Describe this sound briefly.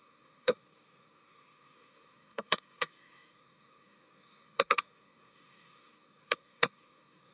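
Computer mouse clicking: about ten sharp clicks, some in quick pairs or threes, against a faint steady hum in a quiet room.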